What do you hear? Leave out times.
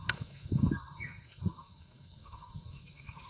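An unseen animal's short pulsed trills repeating at the same pitch in the background.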